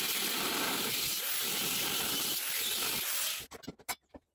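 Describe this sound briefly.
DeWalt angle grinder with a cutting disc cutting through thick-walled steel square tubing: a continuous, loud, high grinding of the disc in the metal, played back fast-forwarded.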